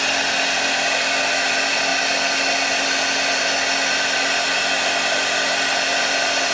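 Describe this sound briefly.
CNC milling spindle running steadily with a small end mill cutting a cane reed blank: a continuous motor whine over the noise of the cutter in the cane.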